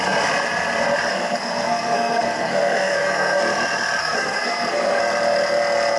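ATV engine held at high, steady revs as the quad ploughs through deep water, with water churning and splashing around the machine. The revs climb sharply right at the start, then stay level.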